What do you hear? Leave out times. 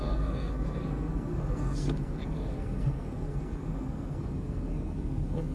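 Car engine and road noise heard inside the cabin at highway speed.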